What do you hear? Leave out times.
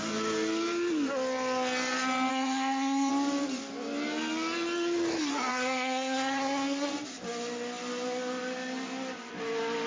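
Historic Formula 1 cars' engines at full throttle. The pitch climbs through each gear and drops sharply at every upshift, again and again, with more than one car at once in places.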